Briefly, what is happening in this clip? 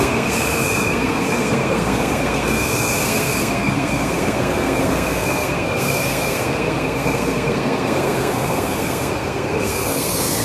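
Metro-North M8 electric multiple-unit train pulling into a station and slowing to a stop, with a steady high-pitched squeal over the rumble of the cars.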